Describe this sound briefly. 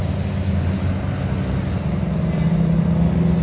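Semi-truck air horns blown in several blasts of different lengths over the steady low running of diesel engines as the trucks pass.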